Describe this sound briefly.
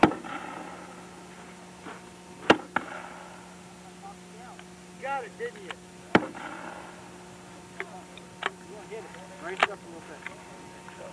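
Gunshots on a military firing range.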